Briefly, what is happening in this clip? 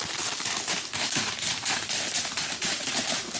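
A saddled mule's hooves clip-clopping at a flat-foot walk over a rocky, leaf-littered trail.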